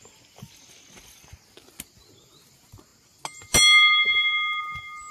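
A metal temple bell struck once about three and a half seconds in, ringing with several clear tones that fade away over about two seconds. Before it there are only faint scattered clicks and knocks.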